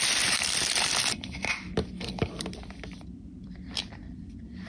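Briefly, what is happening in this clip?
Plastic film wrapper on an L.O.L. Surprise doll ball being torn open and crinkled, in two long spells of tearing and rustling. Scattered clicks and taps of handled plastic come between them.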